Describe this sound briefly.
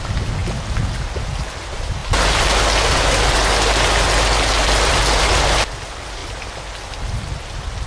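Steady hiss of falling, rushing water from a waterfall.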